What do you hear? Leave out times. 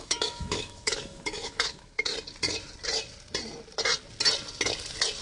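Metal ladle stirring and scraping peanuts, lentils and shallots as they sizzle in oil in an iron kadai, with many quick scrapes and clinks.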